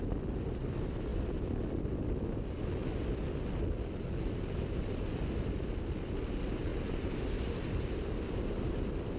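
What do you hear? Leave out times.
Freefall wind blasting over a GoPro action camera's microphone during a skydiving tracking jump: a loud, steady, deep rush.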